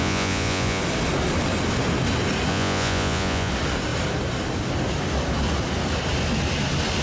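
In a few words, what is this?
freight train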